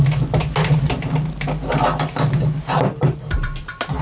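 Metal bench vise being tightened onto a chainsaw bar: irregular clicks and clanks of the vise handle and jaws, with a sharp knock about three seconds in and another near the end.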